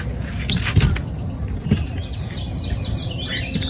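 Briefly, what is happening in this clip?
Several wild birds singing and chirping on and off over a steady low background rumble.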